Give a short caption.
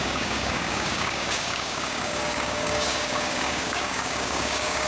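Antique gas engines running steadily, a dense mechanical clatter.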